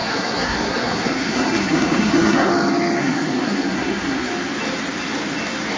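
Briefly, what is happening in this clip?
O-gauge model steam locomotive running on three-rail track with a steady rumble of wheels.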